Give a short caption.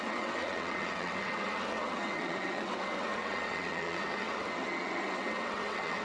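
Sanitaire SC899 commercial upright vacuum cleaner running steadily: a loud rush of air from the suction fan with a steady high whine and a low hum.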